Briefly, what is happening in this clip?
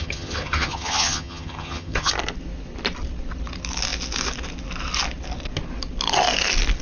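Close-miked biting and chewing of crisp, crumb-coated fried corn dogs and crinkle-cut fries: an irregular run of sharp, dry crunches with chewing between them.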